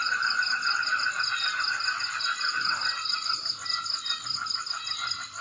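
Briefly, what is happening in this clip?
Night chorus of crickets and frogs: several steady, overlapping trills at different pitches.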